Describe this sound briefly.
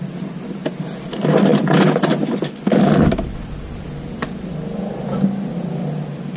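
A cricket trills steadily in the background.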